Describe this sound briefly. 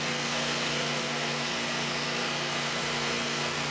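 Stanley CH7 chipper shredder's 270 cc engine running steadily.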